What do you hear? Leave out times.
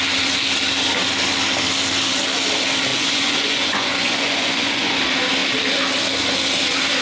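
Cumin seeds sizzling in melted butter and olive oil in a nonstick pan: a steady frying hiss, stirred with a wooden spatula, with a few sharp ticks.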